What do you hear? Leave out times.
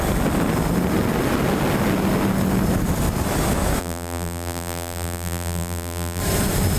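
DJI Phantom quadcopter's motors and propellers running, a loud steady buzz heard from the camera on board, mixed with wind rush. Its higher tones drift up and down at times as the motors change speed.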